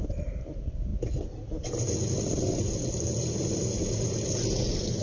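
Boat motor running steadily under wind noise on the microphone, with a rushing hiss that rises about one and a half seconds in.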